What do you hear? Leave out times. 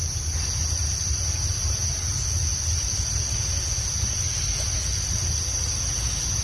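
Steady, shrill chorus of insects in the surrounding vegetation, over a low steady rumble.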